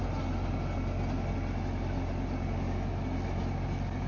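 Eicher 551's three-cylinder diesel engine running steadily under load, pulling a tractor-mounted rotavator that churns through wet soil on a first tilling pass in second gear, low range.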